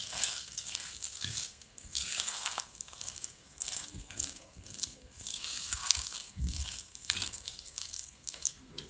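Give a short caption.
Spatula working chocolate chips into a ricotta filling in a glass bowl: faint, irregular scraping and squishing strokes.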